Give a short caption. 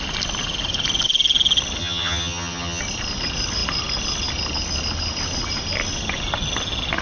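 Night insects chirping in a regular repeating pattern over the hiss of a trail camera's microphone, with faint rustling and crunching from wild boar foraging in leaf litter. The sound jumps abruptly a few times where short recordings are joined.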